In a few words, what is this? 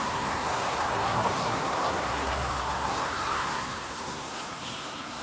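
fountain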